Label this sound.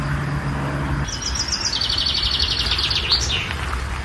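bird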